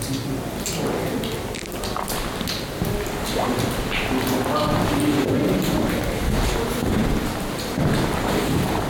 Route des Grottes dHercule, Tanger, Morocco - Caves of Hercules
Recording down in the Roman caves of Hercules.
(Soundman OKM I Solo, Zoom H5)
Tanger-Tétouan-Al Hoceima ⵟⴰⵏⵊ-ⵟⵉⵜⴰⵡⵉⵏ-ⵍⵃⵓⵙⵉⵎⴰ طنجة-تطوان-الحسيمة, Maro, 1 February 2020, 12:30